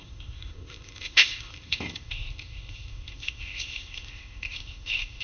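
Vinyl electrical tape being pulled off the roll and wound around plastic split loom on a wiring harness: scattered crackles and rustles, with one sharp crackle about a second in.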